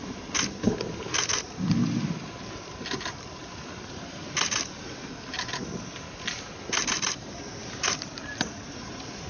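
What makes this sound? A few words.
clicking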